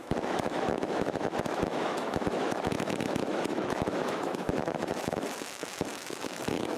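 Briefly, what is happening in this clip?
A row of consumer firework cakes firing together: a continuous dense barrage of launch thumps, bangs and crackle.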